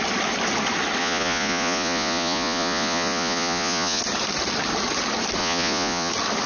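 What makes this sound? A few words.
water flow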